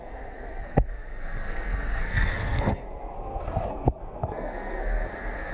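Shallow rocky stream running over stones, a steady rush of water. Two sharp clicks cut through it, about a second in and again about four seconds in.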